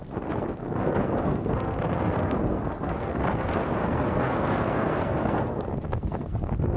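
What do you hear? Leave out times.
Strong wind buffeting the microphone over choppy water splashing against a moving kayak's hull, in a storm. Scattered sharp ticks, like raindrops striking the camera, run through it.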